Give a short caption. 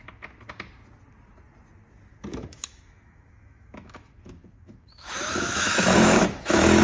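Cordless drill driving a screw into a plastic engine-bay cover.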